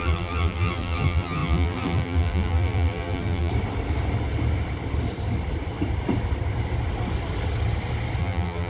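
Class 153 diesel railcar's underfloor engine running steadily as the unit draws away, a low rumble. A wavering high squeal sounds over it and fades out about one and a half seconds in.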